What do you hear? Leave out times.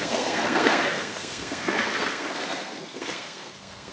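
Wind rushing over the microphone of a camera moving down a ski slope, with edges scraping and swishing over packed snow.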